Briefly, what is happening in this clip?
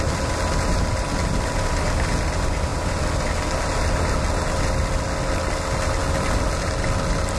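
Yamaha XTZ 250's single-cylinder engine running steadily at cruising speed, under a constant rush of wind and road noise.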